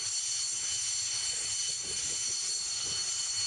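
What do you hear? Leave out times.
MiG-21 LanceR jet engine spooling up.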